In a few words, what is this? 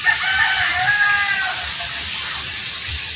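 rooster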